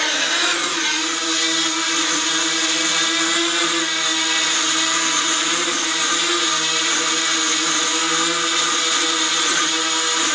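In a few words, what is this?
electric motor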